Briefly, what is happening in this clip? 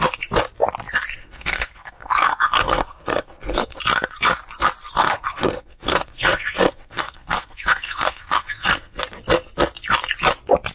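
Hard ice being bitten and chewed close to the microphone: dense, sharp crunching and cracking of a slab of frozen-together ice cubes, going on without a break.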